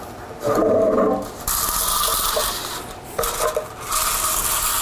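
Plastic 3D-printer filament spool rubbing and scraping as it is pulled off its holder and handled, in two stretches of scraping noise.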